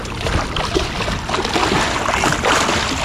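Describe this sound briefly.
Water sloshing and lapping around a kayak.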